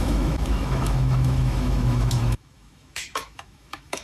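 A steady rushing noise with a low hum that cuts off abruptly about halfway, then a run of light, quick clicks and taps from a plastic cosmetic compact being handled.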